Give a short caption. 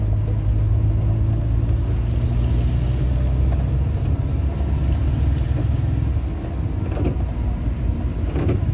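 Suzuki Carry 1.0's engine heard from inside the cab while moving slowly in traffic, its pitch dipping and rising a few times.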